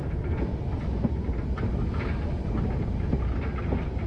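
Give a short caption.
Steam train running along the track, its wheels rumbling on the rails.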